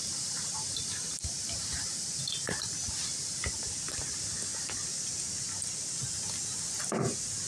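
Metal spoon pressing and stirring a mass of oil-soaked St John's wort flowers in a cloth strainer: scattered soft squishes and small clicks, with one short, louder sound about seven seconds in.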